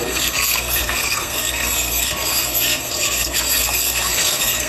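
A spoon stirring sour cream into chicken paprika sauce in a stainless steel stockpot: continuous scraping and swishing against the pot.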